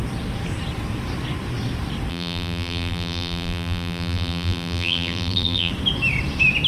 Ogród Saski, Warszawa, Polska - A grove in the Saxon Garden
A groven in the Saxon Garden in Warsaw - chirping birds - starlings - crows - distant cars and trams - distant people talking
Recording made with Zoom H3-VR, converted to binaural sound